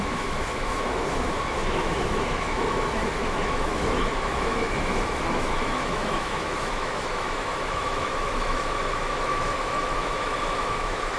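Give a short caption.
Interior running noise of a Berlin U-Bahn type G car under way: a steady rumble and rattle with a high whine that rises slowly in pitch.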